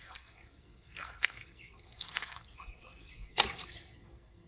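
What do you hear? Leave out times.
Hands splashing and sloshing through shallow muddy water while grabbing for carp, in irregular bursts.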